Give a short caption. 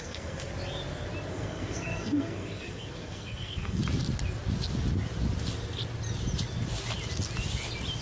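Small birds chirping now and then in short calls over a low steady background rumble.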